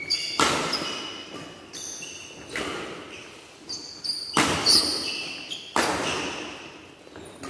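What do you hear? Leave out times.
Badminton rally.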